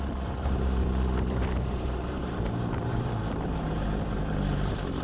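Caterpillar 3406B inline-six diesel of a 1984 Peterbilt 362 cabover running under way, a steady low drone whose pitch shifts a few times.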